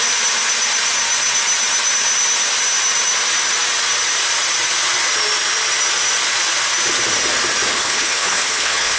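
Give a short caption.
Corded electric drill starting abruptly and running flat out, spinning a bundle of burning steel wool: a high steady whine over a loud rushing hiss.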